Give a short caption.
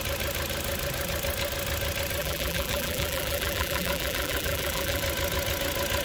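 Toyota Corolla 1.8 L four-cylinder engine idling steadily with a misfire on one cylinder, which the mechanic puts down to a weak ignition coil.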